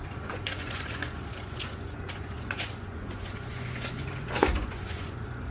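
Handling noise: scattered light clicks and knocks from small plastic items being handled, with one louder knock about three-quarters of the way through, over a steady low hum.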